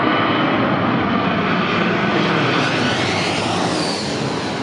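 Passenger jet on landing approach passing low overhead: loud jet engine noise with a high whine that drops in pitch as the aircraft goes over, easing off near the end.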